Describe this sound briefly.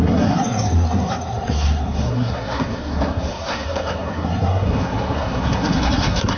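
Natural-gas automated side-loader garbage truck working its lifting arm: the engine revs up and falls back as the hydraulic arm lifts, tips and lowers a trash cart, with several loud bangs of the cart against the truck and the curb.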